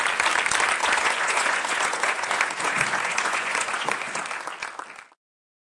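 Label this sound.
applause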